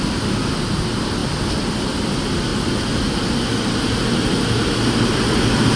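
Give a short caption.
JR East E231 series 500 electric commuter train pulling out of the platform: its running noise and a low motor hum grow louder as it gathers speed.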